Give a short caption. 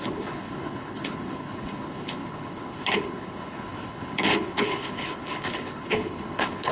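Hand-knitting a lobster-trap head from nylon twine with a netting needle and mesh board: irregular small clicks and taps of the needle and board, with the twine being pulled tight into knots.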